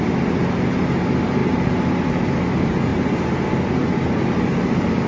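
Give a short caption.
Car ferry's engines running steadily under way, a constant low drone that holds one pitch throughout, mixed with the rush of the propeller wash churning behind the stern.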